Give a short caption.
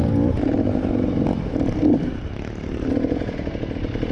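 Dirt bike engine under way, revving up and dropping back again and again as the throttle is worked on a rough dirt trail.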